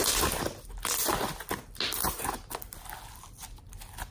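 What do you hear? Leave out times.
Slime being squeezed, stretched and pulled apart by hand: wet squishing and crackling.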